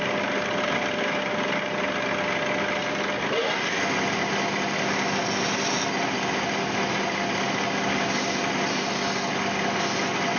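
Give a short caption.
A worn, old metal lathe running while an insert turning tool takes a light cut on a steel shaft. A loud, steady machining noise with several fixed tones, unbroken throughout.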